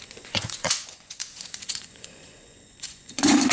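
Handling noise from toys being picked up and moved: two sharp clicks about half a second in, small ticks, then a brief louder rustle near the end.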